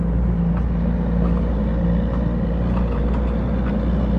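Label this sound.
vehicle engine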